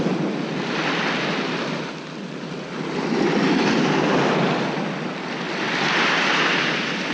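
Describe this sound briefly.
Waves breaking on a shingle beach.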